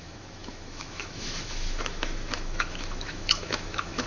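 A person chewing a mouthful of rice topped with crunchy chili crisp, giving many small irregular crunches. It is a lot of crunch.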